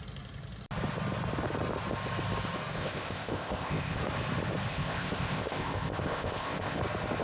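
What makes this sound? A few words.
golf cart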